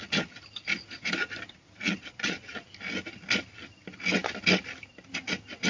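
Knife blade scraping a coconut's shell in short repeated strokes, about two a second.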